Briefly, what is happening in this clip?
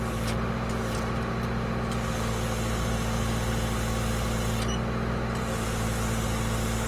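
Skid steer loader's engine running at a steady speed while it works the hydraulics of a boom mower attachment. A few short clicks sound now and then.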